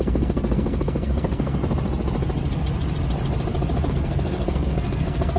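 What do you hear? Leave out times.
Helicopter in flight heard from inside the cabin: loud, steady engine and rotor noise with a fast, even throb.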